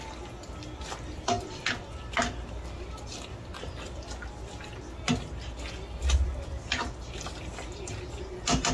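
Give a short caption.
A cooking utensil knocking and clicking against a stainless steel soup pot while greens and bones are pushed down into the broth. The knocks are scattered and sharp.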